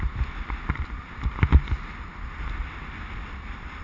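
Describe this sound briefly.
Bicycle riding on a rain-wet road, heard from a camera on the bike.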